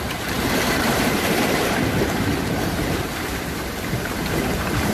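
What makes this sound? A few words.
ocean waves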